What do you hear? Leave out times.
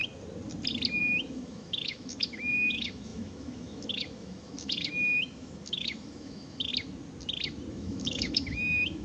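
Prenjak (prinia) calling persistently.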